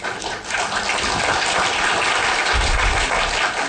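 Light audience applause that swells and fades over about three seconds as the poem ends, heard at a distance, with a brief low thump about three seconds in.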